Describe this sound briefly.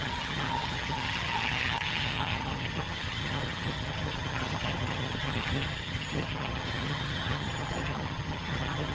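Wind buffeting the microphone, with the rumble of moving over a rough track: a loud, fluctuating low noise.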